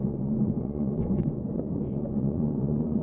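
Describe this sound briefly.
Motorcycle engine running at a steady cruise, heard from on the bike, with a steady rumble of wind and road noise.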